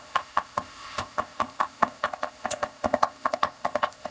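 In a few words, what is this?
knocking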